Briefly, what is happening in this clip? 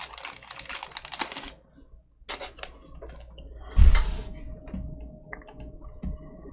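Trading cards and pack wrappers being handled on a table: a quick run of small rustles and clicks.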